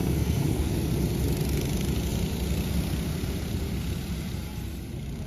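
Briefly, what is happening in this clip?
A pack of box-stock dirt-track go-karts with Predator 212 single-cylinder engines running laps, their engine drone swelling and fading as they pass and go round the track.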